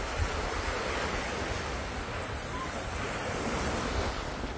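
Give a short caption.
Small waves washing up on a sandy beach in a steady surf wash, with wind buffeting the microphone as a low rumble.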